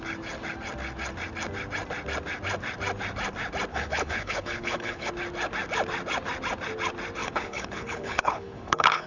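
Junior hacksaw sawing through the plastic tip of an adhesive cartridge to open it, in quick, even back-and-forth strokes. The sawing stops about eight seconds in, followed by a couple of sharp knocks.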